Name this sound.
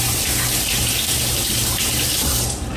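faucet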